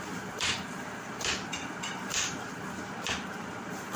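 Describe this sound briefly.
Knife chopping squash on a plastic cutting board.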